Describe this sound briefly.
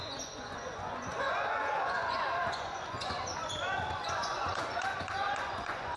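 Basketball being dribbled on a hardwood gym floor.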